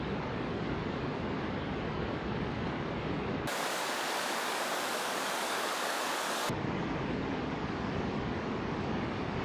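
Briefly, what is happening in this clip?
Steady rush of white water from Barachukki Falls, a large waterfall on the Kaveri river, with a deep rumble under a hiss.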